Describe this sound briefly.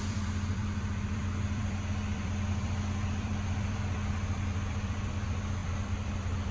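Heavy-duty diesel engine of a Freightliner FLD120 truck tractor idling with a steady low hum, heard from inside the cab.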